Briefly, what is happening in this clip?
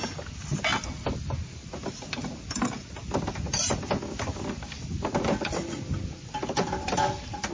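Dishes and utensils being handled: irregular light clinks, clicks and knocks, a few ringing briefly.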